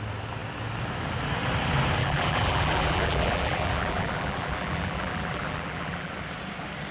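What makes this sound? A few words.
pickup truck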